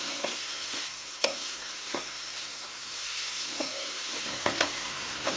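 Grated carrot and beetroot sizzling in hot ghee in a pan, a steady hiss as their moisture cooks off. About seven short scrapes and taps of the spatula against the pan come as it is stirred continuously over medium heat.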